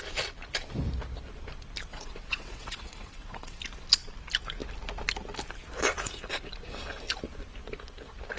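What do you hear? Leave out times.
Close-miked eating through a clip-on lapel mic: biting and chewing glazed meat off the bone, with many short sharp clicks and a few dull low thumps.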